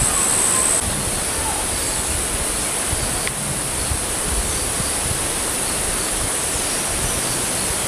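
A steady, high-pitched insect drone over an even outdoor hiss. About a second in, it drops to a quieter level.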